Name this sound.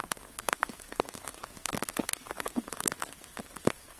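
rain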